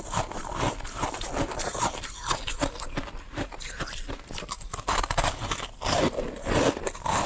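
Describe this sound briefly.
Freezer frost being bitten and chewed: a dense, irregular run of crisp crunches and crackles.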